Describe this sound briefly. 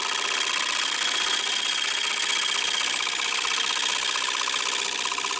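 Bowl gouge cutting a spinning drake elm crotch blank on a wood lathe: a steady hiss of wood being peeled away.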